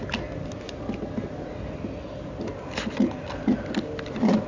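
Hands prying at a hard plastic Energizer iPod touch battery case: scattered sharp clicks and knocks, a couple just after the start, then a quieter stretch and a cluster of them in the second half.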